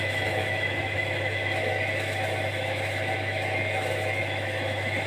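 Indesit washing machine running on test, giving a steady low hum with a whir as its brushed drum motor tries to turn the drum. The motor pulses instead of turning properly, which the repairer traces to sparking, worn carbon brushes.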